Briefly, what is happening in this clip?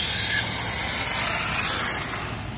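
Traxxas radio-controlled rally car's electric motor and geartrain whining, rising and falling in pitch in repeated bursts as the throttle is worked.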